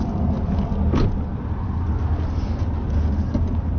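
Ford Transit van's left rear door being swung shut, with one sharp knock about a second in, over a steady low outdoor rumble.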